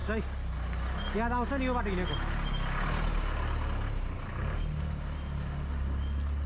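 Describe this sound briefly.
A bus passing close by on a dirt road.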